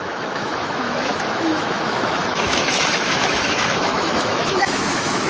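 Shallow stream water running over rock, with hands swishing and scooping through the water and gravel close by. There is a short flurry of splashing about two and a half seconds in.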